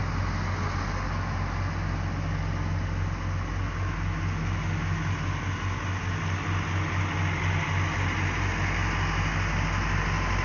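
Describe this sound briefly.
Case Poclain 688B crawler excavator's diesel engine running steadily while the machine is worked: the upper structure slews and the boom and bucket move.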